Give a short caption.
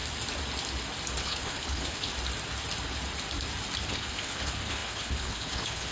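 Steady rain falling on wet pavement and trees, with many separate drop hits standing out from the even hiss.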